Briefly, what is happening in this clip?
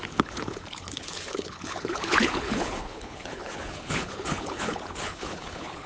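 Wind on the microphone and small waves washing against the rocky foot of a seawall, with scattered short clicks and knocks.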